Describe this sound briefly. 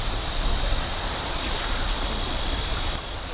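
Steady high-pitched insect trilling, like crickets, over a constant low rumble.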